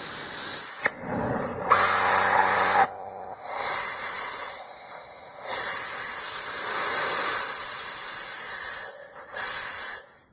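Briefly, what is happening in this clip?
Amateur ethanol and gaseous-oxygen rocket engine on its test stand.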